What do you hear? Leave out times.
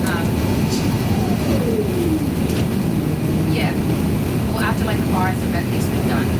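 Airbus A380-800 cabin noise in the climb: a steady rumble of engines and airflow.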